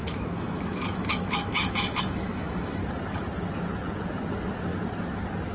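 Small metallic clicks as a nut and washers are turned by hand onto the bolt holding a ceiling fan's downrod to the motor. The clicks come in a quick cluster of about ten between a half and one and a half seconds in, over a steady low hum.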